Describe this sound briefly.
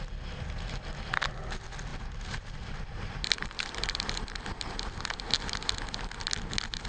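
Typhoon wind and driving rain: a steady low rumble of gusts buffeting the camera's microphone under a dense patter of rain and spray striking the camera, with the rough sea surging beneath.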